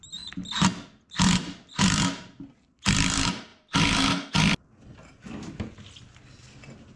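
A man grunting and straining with effort several times in the first half, then faint clicks and rustling from the tools, as he forces a polyurethane control arm bushing in by hand with threaded rod and C-clamps.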